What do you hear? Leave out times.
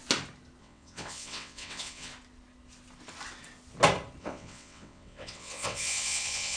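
Rotary dial of an old black desk telephone being dialled: a run of whirring bursts as the dial spins back after each digit, some long and some short.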